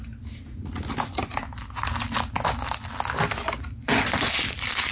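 Small clear plastic parts bag crinkling as it is handled and opened. Scattered faint crackles become a dense, louder crinkling about four seconds in.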